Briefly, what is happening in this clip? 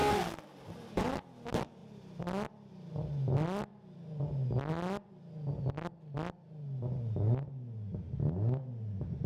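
Nissan R32 Skyline GT-R's RB26DETT straight-six, enlarged to 2.7 L and turbocharged with an HKS GT III-5R, run on a Dynapack hub dynamometer during tuning. A few short revs come first.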